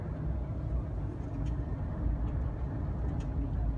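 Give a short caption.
Off-road bus's engine and drivetrain running steadily, a low rumble heard from inside the passenger cabin, with a few light clicks and rattles.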